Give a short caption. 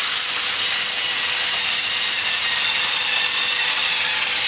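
Small electric motors of battery-powered toy trains whirring steadily as the engines run along the track.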